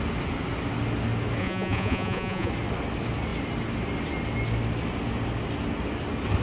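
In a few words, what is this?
electric train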